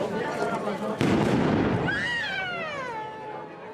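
A loud bang from a festival firecracker about a second in, ringing out briefly over crowd chatter, followed by a high tone that falls in pitch and fades over about a second and a half.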